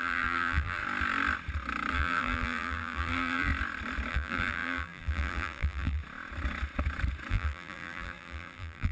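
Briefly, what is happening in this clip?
Off-road dirt bike engine running under load on a rough climb, its note rising and falling, with frequent knocks from the rough ground and wind buffeting on the bike-mounted camera's microphone.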